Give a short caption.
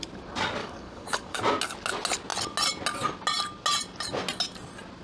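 Cutlery clinking against dishes during eating: scattered clicks.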